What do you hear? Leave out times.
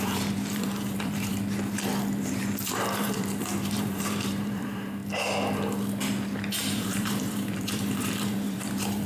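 Close-miked biting and chewing of a burger crusted with crushed Flamin' Hot Cheetos, with a few sharp crunches standing out, over a steady low hum.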